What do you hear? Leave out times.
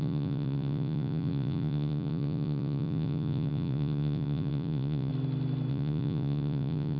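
Multicopter's electric motors and propellers, heard from a camera mounted on the aircraft: a loud, steady whine of several pitches that shift up and down a little several times as the throttle changes.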